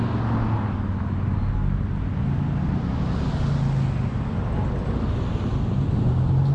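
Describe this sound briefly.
Car engine and road noise from driving along a city street, a steady low rumble whose engine pitch shifts a few times.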